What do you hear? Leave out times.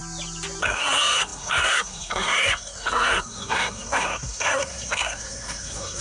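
Nattu kozhi (native country) hens clucking and squawking in irregular loud bursts, disturbed as they are lifted off their nest boxes. A rooster crows among them.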